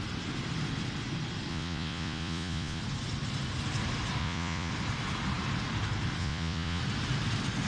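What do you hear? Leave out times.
Freight train of open coal wagons rolling past without stopping.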